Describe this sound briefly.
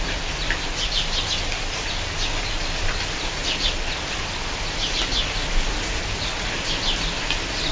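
Light rain falling steadily.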